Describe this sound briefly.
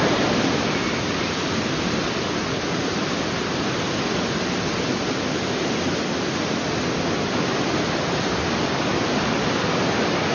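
Rocky mountain stream rushing over boulders in white-water rapids: a steady rush of water with no breaks.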